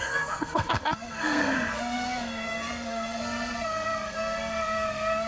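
A few sharp knocks about a second in, then the steady multi-tone whine of a small quadcopter's electric motors and propellers as the Starship-shelled RC drone climbs and hovers overhead. The pitch settles slightly lower soon after the knocks and then holds steady.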